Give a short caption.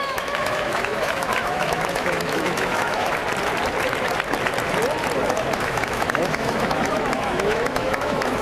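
A large crowd of spectators applauding and cheering after a sumo bout, with voices calling out over the clapping.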